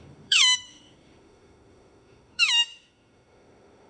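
Alexandrine parakeet giving two loud, short calls about two seconds apart, each sliding down in pitch.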